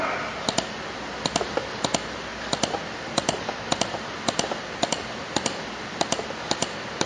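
Computer mouse clicking in a steady series, about two clicks a second, as anchor points are placed one after another with the Photoshop pen tool to trace around a face.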